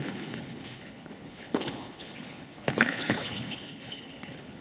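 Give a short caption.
A tennis rally on an indoor hard court.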